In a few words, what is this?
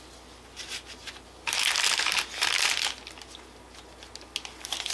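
plastic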